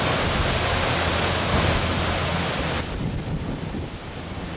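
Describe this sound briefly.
Wind rushing over the microphone with water noise on a moving boat, and a steady low engine drone underneath.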